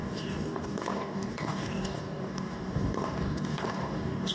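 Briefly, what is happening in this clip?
Tennis ball struck by a racket and bouncing on a hard court during groundstroke practice.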